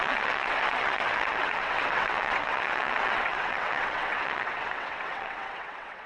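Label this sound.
applause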